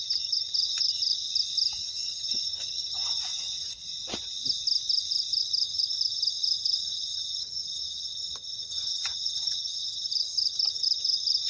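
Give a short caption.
Night insect chorus.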